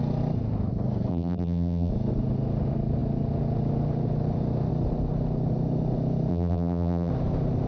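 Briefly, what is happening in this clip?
Kawasaki Vulcan 500's parallel-twin engine running through fishtail exhaust tips fitted with homemade silencers while the motorcycle is ridden.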